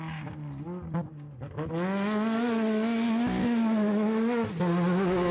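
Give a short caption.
Off-road race buggy's engine at high revs, its pitch rising and falling as the throttle opens and closes through turns. The sound breaks off and changes abruptly several times where separate passes are joined.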